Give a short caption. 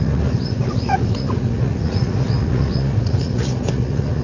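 Chickens calling softly.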